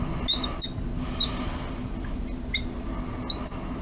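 Marker squeaking faintly on a glass light board in short, scattered strokes as letters are written.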